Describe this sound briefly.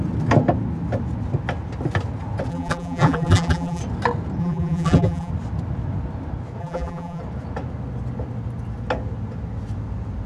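Metal clinks and knocks of a new transmission mount's steel bracket being worked into place by hand against the transmission and crossmember.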